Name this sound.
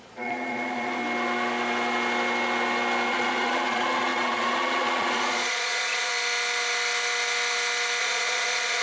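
drill press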